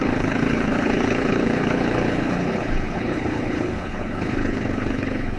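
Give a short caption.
ATV (four-wheeler) engine running on a dirt trail.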